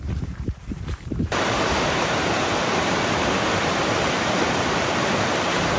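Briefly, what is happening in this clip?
Footsteps on a dirt trail.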